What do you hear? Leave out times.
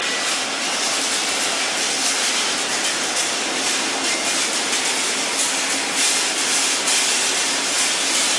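Industrial machinery running continuously, a loud, steady mechanical clatter made of rapid fine clicks.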